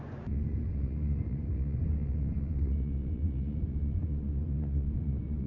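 Steady low rumble heard inside the cabin of a moving Shinkansen bullet train, cutting in abruptly under half a second in after a brief moment of station platform noise.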